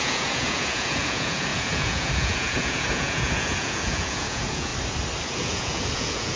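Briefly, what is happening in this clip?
Seljalandsfoss waterfall pouring down close by, a steady rush of falling water and spray.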